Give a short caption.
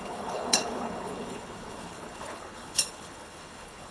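Forks and knives clinking against plates while cutting and eating lasagna.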